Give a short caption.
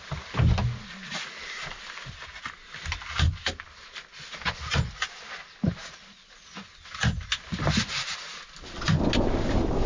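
Knocks, thunks and rustling as a ribbed mat is laid and handled on a wooden plank bed.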